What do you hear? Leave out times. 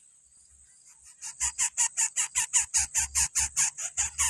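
Coucal nestling begging.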